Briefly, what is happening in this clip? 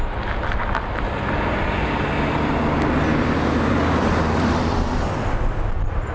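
Air Canada Rouge Airbus A319 on final approach with gear down: a steady jet engine rumble with a whine that slowly falls in pitch as the airliner passes close by. In the later part the sound turns into a lower, uneven rumble as the jet is on the runway after landing.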